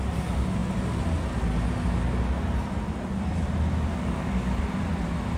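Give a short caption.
Tower ladder fire truck's diesel engine idling steadily, a continuous low rumble.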